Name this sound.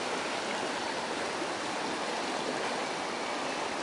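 stream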